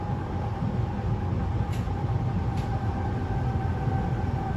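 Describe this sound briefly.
Berlin S-Bahn class 485 electric train heard from inside the passenger car: a steady low rumble of wheels and running gear, with a thin whine that slowly falls in pitch as the train loses speed.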